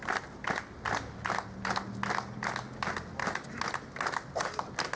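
A crowd of protesters clapping in a steady rhythm, about three claps a second, with crowd voices underneath.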